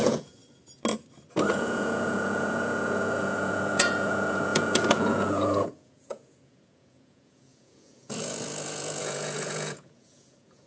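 Coffee machine running its motor in three separate runs as it makes a coffee. A loud run stops under half a second in, a steady run of about four seconds with a high whine follows, and a shorter, quieter run comes near the end. A few clicks fall between them.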